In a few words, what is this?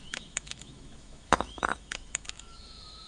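toy tractor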